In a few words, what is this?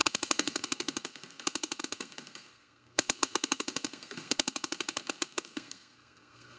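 paintball marker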